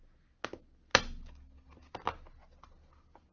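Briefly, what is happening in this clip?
Hard plastic graded-card slabs and their clear plastic case clicking and knocking together as they are handled.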